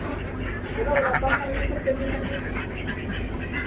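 A flock of domestic ducks quacking, with scattered calls and a cluster of them about a second in.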